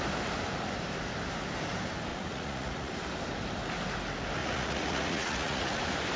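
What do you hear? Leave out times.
Ocean surf breaking and washing up a sandy shore, a continuous rushing.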